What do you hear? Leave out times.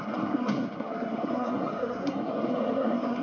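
Steady outdoor background noise, like traffic or wind on a camcorder microphone, with a few scattered clicks.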